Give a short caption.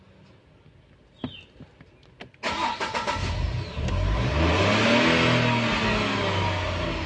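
Tata Tigor's engine starting, heard from inside the cabin: a few faint clicks.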